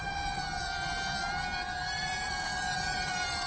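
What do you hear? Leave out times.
Tiny 1S FPV quadcopter on 2-inch Gemfan 2008 props, its motors and props giving a thin, insect-like buzzing whine. The pitch holds fairly steady with slight wavers, and it grows louder as the quad comes in close.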